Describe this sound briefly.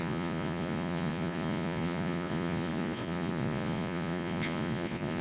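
Metal spoon clinking and scraping against a ceramic bowl as melted cheese is spooned out: a few scattered light clicks.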